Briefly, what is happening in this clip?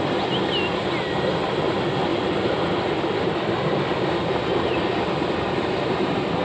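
Steady rushing outdoor noise over a flooded rice paddy.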